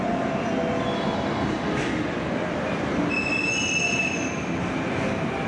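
Train moving through the station, a steady rumble of wheels on rail, with a brief cluster of high-pitched wheel squeal about three seconds in.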